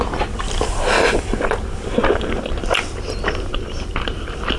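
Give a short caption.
Chewing and biting into a sauce-dipped rotisserie chicken drumstick, with irregular wet clicks and smacks of the mouth throughout.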